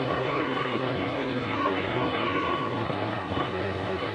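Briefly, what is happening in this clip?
Five diesel-electric freight locomotives (two GE Evolution-series and three GE Dash 9s) running steadily under heavy load as they haul a 6,000-ton double-stack train up the grade. The sound is a constant low engine drone, with faint high squeals now and then.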